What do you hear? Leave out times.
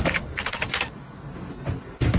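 Hard-shell suitcase being handled: two quick runs of rapid clicks.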